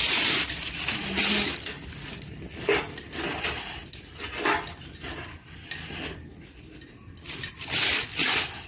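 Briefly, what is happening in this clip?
Paper being handled and crumpled: a string of separate rustles and crinkles.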